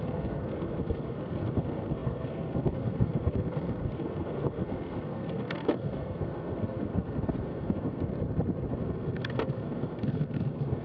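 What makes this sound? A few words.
wind noise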